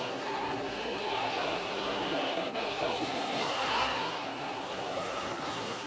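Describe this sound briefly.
Steady hiss and rumble of a reverberant sports hall on old camcorder audio.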